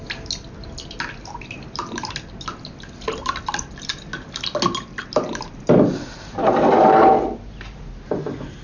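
Liquid poured from a glass bottle into a drinking glass, with dripping and small clicks and ticks. About five and a half seconds in comes a louder noisy sound lasting about two seconds, and near the end a short sharp one.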